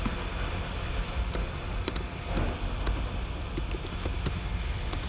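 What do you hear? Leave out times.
Computer keyboard keys being typed at an irregular, unhurried pace as a web address is entered, each keystroke a short click, over a steady low background hum.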